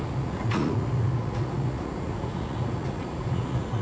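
Parker-Majestic internal grinder running under power table traverse with a steady hum. A single sharp knock comes about half a second in, as the table dog trips the reversing stop.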